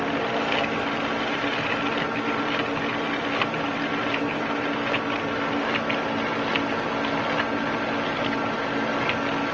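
HHO electrolysis generator running at full hydrogen production: its electrolyte pumps and radiator fan give a steady hum with several fixed tones, with irregular clicks scattered through.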